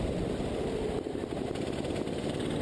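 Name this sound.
go-kart engine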